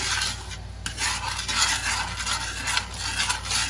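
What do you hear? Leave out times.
Butter and mirin sauce sizzling and bubbling in a cast-iron skillet while metal tongs stir and scrape it around the pan, reducing it as the alcohol cooks off.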